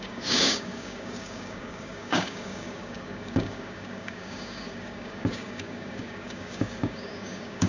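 Handling noise from working inside an opened cordless hammer drill's plastic housing: scattered light clicks and taps as wires and plastic parts are pushed into place, with a short rushing noise about half a second in.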